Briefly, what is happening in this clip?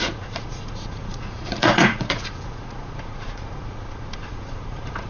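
Small metal modelling tools, a scalpel and tweezers, clicking as they are put down and picked up on a cutting mat.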